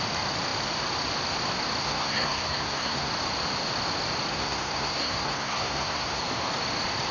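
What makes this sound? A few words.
crickets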